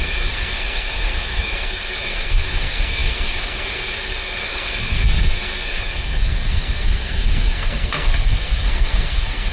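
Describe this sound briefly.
Steam locomotive hissing steadily, steam escaping under pressure, over an uneven low rumble.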